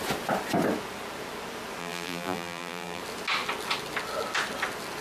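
Scattered short knocks and thumps of a person moving about a carpeted room, about half a dozen, with the sharpest ones near the start and around three and a half seconds in.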